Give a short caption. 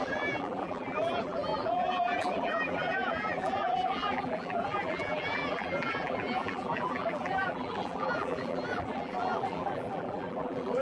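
Overlapping women's voices calling out and chattering across an open playing field. Short shouted calls come and go throughout, as touch football players talk to each other during play.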